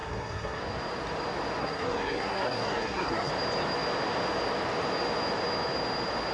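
Diesel-electric locomotives running at a depot: a steady engine rumble with a thin, steady high whine over it.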